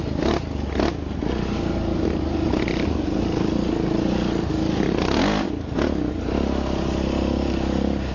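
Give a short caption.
Yamaha Raptor 700R's single-cylinder four-stroke engine running under load on the trail through an aftermarket Monster exhaust, the note holding steady for most of the ride.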